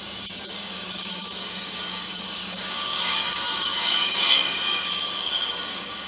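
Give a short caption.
Kity table saw running, its blade cutting through a piece of OSB as the crosscut sled is pushed through.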